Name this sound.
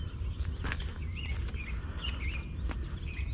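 bird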